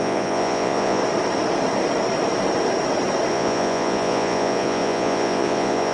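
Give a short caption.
Film projector running: a steady mechanical whir over even hiss, with a constant high whine.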